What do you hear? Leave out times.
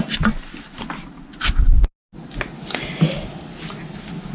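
Handling noise.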